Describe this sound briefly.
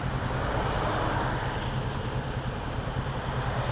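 Motorcycle engine running steadily under way, with wind and road noise.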